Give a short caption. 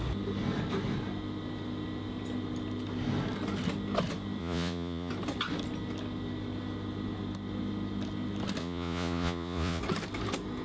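Industrial sewing machines running.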